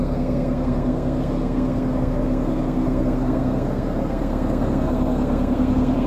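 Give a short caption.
A Renault Premium 420 truck's six-cylinder diesel engine idling steadily.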